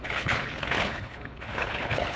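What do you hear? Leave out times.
Plastic mailer bag being torn open and crumpled by hand.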